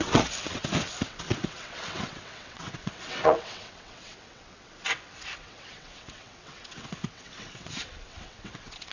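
Boots crunching on snow, then dead-wood poles knocking and scraping as they are handled, with scattered clicks and rustles.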